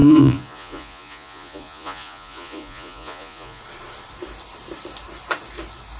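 A man's short voiced sound, about half a second long, right at the start. Then quiet chewing of a hot mouthful with faint scattered mouth clicks and ticks.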